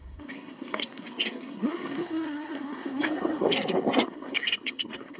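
A car engine running, a steady hum whose pitch rises about two seconds in and then wavers up and down, with a few light clicks over it.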